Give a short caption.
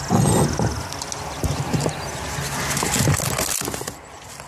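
Rotten, water-soaked plywood deck core being pried and torn up by hand: irregular cracks, scrapes and knocks of wood.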